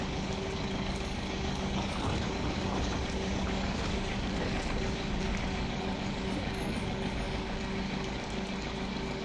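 Recovery truck's engine running steadily with a low hum while its crane rope hauls a car, with a brief knock about two seconds in.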